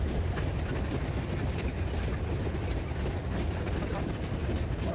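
Loaded grain wagons of a freight train (boxcars and hopper cars) rolling past on metre-gauge track: a steady rumble of steel wheels on the rails, with faint clicks and squeaks.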